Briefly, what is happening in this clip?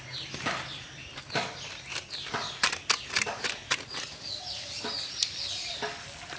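Hands and a spoon working in a large iron wok of raw chicken and sliced onions.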